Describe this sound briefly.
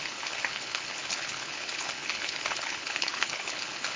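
Pork loin pieces in a wet starch batter deep-frying in oil at 180 °C for the first fry: a steady sizzle with a dense crackle of tiny pops.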